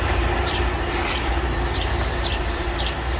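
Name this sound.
train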